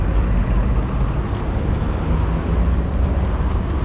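Road traffic noise: a steady low rumble with no distinct single event.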